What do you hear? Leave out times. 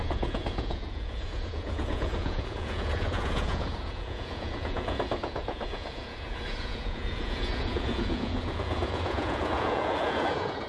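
BNSF freight train cars rolling past: a steady rumble of steel wheels on the rails with many rapid clacks.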